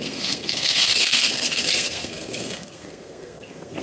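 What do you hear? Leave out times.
Nine-banded armadillos rooting and shuffling through dry leaf litter.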